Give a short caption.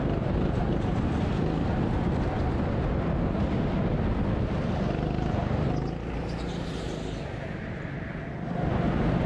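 Go-kart running at speed, heard from the kart's onboard camera.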